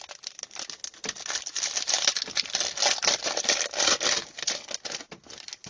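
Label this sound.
card pack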